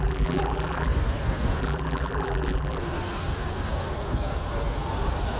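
Steady low rumble of a car driving slowly on a wet city street, heard from inside the cabin, with a brief thump about half a second in.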